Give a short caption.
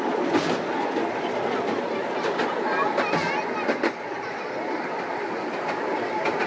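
Miniature park train running along its small-gauge track: a steady rumble of wheels on rail, with frequent sharp clicks as the wheels pass over the rail joints.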